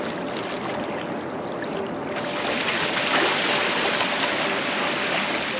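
Sea kayak gliding in through shallow water onto a sandy shore, with small waves washing on the sand. About two seconds in, a louder rushing hiss swells for a few seconds as the hull runs up onto the beach, then eases back to the lapping water.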